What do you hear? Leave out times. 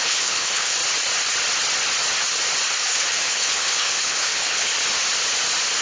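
Winda Snow Cone P3088 ground fountain firework spraying sparks.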